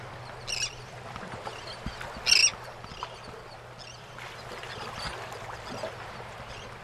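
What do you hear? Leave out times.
Water lapping and paddle splashes around a kayak.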